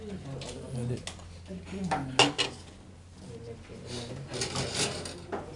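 Cutlery and plates clinking a few times, with quiet voices underneath; the sharpest clink comes about two seconds in.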